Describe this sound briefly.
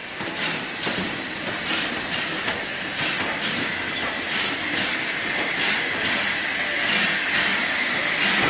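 LNER J15 0-6-0 steam locomotive running slowly and drawing closer, growing steadily louder.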